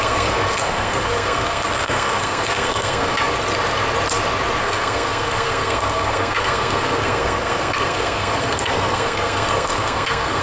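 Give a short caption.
Close-miked eating sounds: irregular small clicks and crackles as luchi is torn apart by hand, mopped through the curry and chewed, over a faint steady hum.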